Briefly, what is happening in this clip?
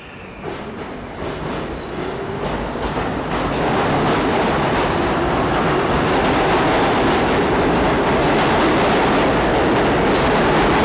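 R32 subway train pulling out of an underground station.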